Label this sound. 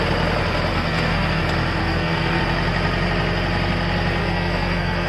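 tractor engine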